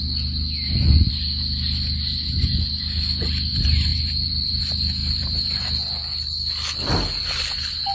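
Night insects, crickets, trilling steadily on one high pitch, over a low rumble with a few dull thumps. A short falling squeak comes near the end.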